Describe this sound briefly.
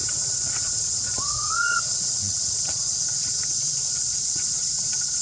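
A baby long-tailed macaque giving short, rising whistle-like coos, singly or in runs of two or three, over and over, with a steady high drone of insects behind.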